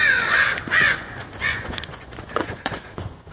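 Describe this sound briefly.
A crow cawing.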